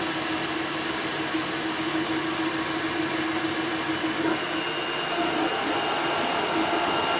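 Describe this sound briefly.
Anycubic i3 Mega FDM 3D printer printing.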